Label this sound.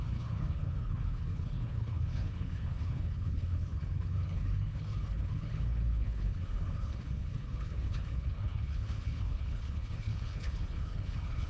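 car engine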